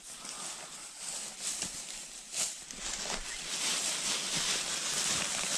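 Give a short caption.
Close rustling of dry leaves and undergrowth as hands pull and knife-cut clusters of honey mushrooms at their base, with a few sharp snaps or clicks.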